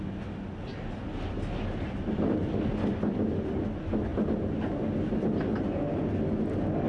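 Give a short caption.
Train running along the track, heard from the driver's cab.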